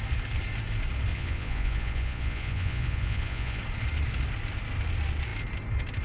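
Steady noise inside a moving car in rain: a low rumble of the car on the road under an even hiss of rain on the windshield. The hiss thins briefly near the end.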